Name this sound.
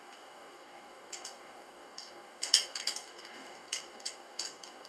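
jewelry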